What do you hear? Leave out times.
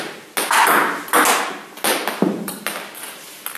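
Table tennis ball hit back and forth in a practice rally.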